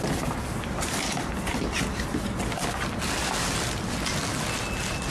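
Cardboard box being opened by hand, its flaps scraping, and a plastic bag holding a folded inflatable rustling and crinkling as it is pulled out: irregular scrapes and crinkles.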